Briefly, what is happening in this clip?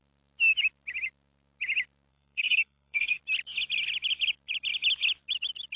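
Recorded birdsong: a songbird's rapid chirping trills, coming in several stretches that start and stop abruptly.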